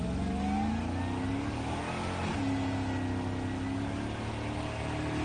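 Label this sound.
car engine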